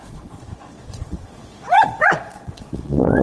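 Husky-type dog vocalizing in play: two short, high yips that drop in pitch, then about a second later a louder, rough, growly bark.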